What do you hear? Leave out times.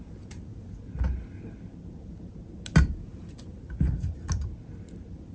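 Hands plucking the stems off cherry tomatoes over a stainless steel mesh colander: faint, irregular small clicks and soft knocks.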